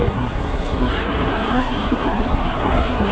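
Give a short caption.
City street ambience: a steady low rumble of traffic with scattered voices of passers-by.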